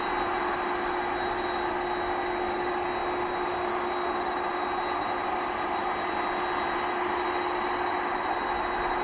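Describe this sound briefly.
Boeing 747-400 freighter's jet engines running at idle: a steady rushing with a constant high whine and a lower hum that hold one pitch throughout.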